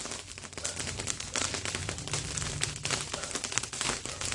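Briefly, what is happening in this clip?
A pile of dry brush and leaves burning with dense, irregular crackling, mixed with the rustle of dry vegetation as the pile is stirred.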